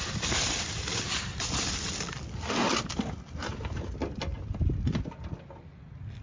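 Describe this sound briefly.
Sandy soil poured from a plastic bucket into a small hole, a steady gritty pour.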